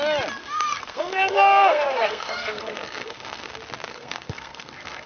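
High-pitched shouts and calls from young football players and spectators, loudest about one and a half seconds in. There are a few short, sharp thuds of a football being kicked, one near the start and two near the end.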